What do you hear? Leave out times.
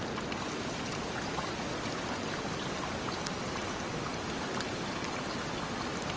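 Steady outdoor ambience: an even rushing hiss, like trickling water, with faint scattered ticks.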